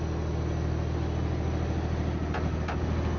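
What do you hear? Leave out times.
Alvis Stalwart Mk2 6x6 military truck's turbo diesel engine running steadily as the truck drives slowly past. A thin, steady high whine sits over the low engine note.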